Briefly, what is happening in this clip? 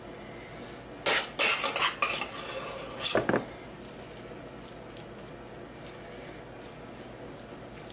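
A spoon scraping and knocking against a stainless steel saucepan as mashed potatoes are scooped out of it.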